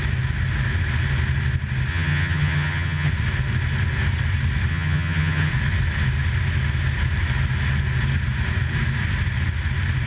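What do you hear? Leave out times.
Loud, steady engine and propeller drone heard from aboard the aircraft carrying the camera.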